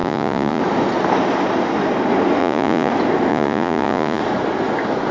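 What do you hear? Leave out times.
Boat engines running through rough inlet water, mixed with the rush of waves and wind: a steady, even noise with no clear breaks.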